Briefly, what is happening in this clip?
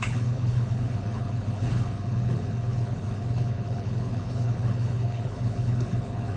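Steady low mechanical hum of kitchen machinery, with a few short clinks and knocks as containers and ingredients go into a steel mixer bowl.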